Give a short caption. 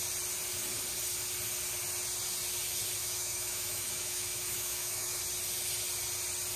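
Gravity-feed paint spray gun hissing as compressed air sprays paint onto a sheet-metal panel.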